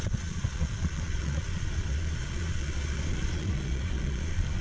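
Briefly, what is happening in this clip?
Steady wind rush and low rumble on the microphone of a moving motorbike, with tyre noise from the wet road.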